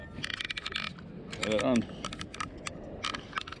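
Light clicking and clinking of small hard objects, coming in short clusters about a second apart.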